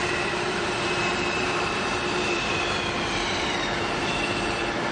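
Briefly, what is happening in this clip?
Bandsaw running and cutting through a thick wooden chair-leg blank: a steady machine noise.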